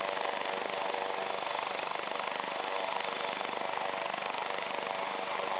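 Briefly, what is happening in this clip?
AgustaWestland AW139 twin-turboshaft helicopter running on the ground with its rotors turning: a loud, steady rotor noise with a high, even turbine whine over it.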